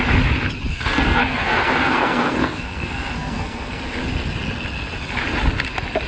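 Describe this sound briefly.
Mountain bike ride heard from a rider-worn camera: wind buffeting the microphone over tyre rumble on dirt and gravel, with the bike rattling and several sharp knocks along the way.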